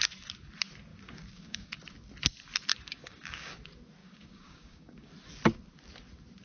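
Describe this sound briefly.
Climbing rope being hauled by hand through a rope grab and pulley: rope and gloves rustling, with sharp clicks and rattles from the metal hardware, three of them clearly louder than the rest.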